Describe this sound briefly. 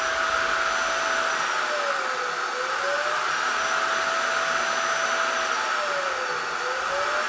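Samsung BESPOKE Jet Clean Station's suction motor emptying the docked stick vacuum's dust canister.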